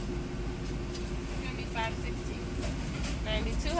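Car idling, heard from inside the cabin: a steady low rumble with a faint steady hum. A faint voice speaks briefly about two seconds in and again near the end.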